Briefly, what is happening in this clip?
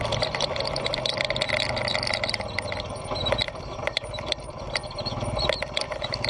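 Honda ATV engine running steadily as the quad rides over a rough dirt track, heard from an on-board camera, with frequent knocks and rattles.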